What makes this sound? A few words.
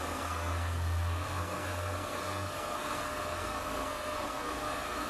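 paint sprayer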